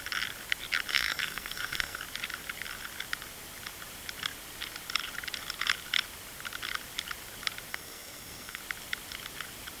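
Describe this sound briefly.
Underwater crackling.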